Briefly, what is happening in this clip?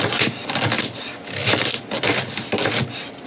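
Kitchen knife cutting a large green onion into lengths on a wooden cutting board.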